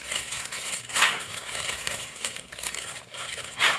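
Clear plastic shrink-wrap film crinkling as it is gathered and twisted by hand while a pull bow is tied around it. The crackles come irregularly, with two louder crinkles about a second in and near the end.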